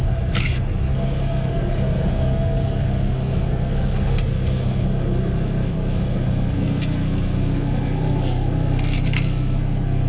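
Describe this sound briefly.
Polaris Ranger 1000 side-by-side's twin-cylinder engine running at a steady pitch as it drives off-road.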